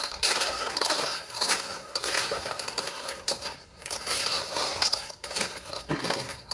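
Small clam shells clattering and clinking against each other in a dense, continuous run of hard little clicks, with brief lulls.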